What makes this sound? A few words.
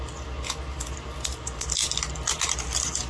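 packaging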